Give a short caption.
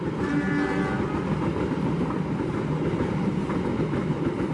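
Diesel-hauled passenger train passing straight through a station without stopping.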